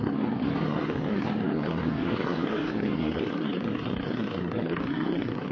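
Motocross motorcycle engines running at racing revs, a dense steady drone with a brief dip near the end.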